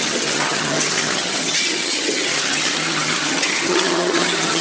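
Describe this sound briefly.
Loose paper sheets covering the floor rustling and crackling under many people's feet, with a murmur of crowd voices underneath.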